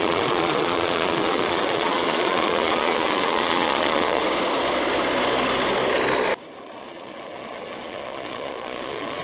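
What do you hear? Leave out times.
EH-101 Merlin helicopter flying low past, its rotor and three turbine engines giving a loud, steady drone.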